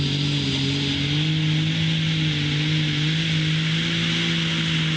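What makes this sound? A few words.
pulling tractor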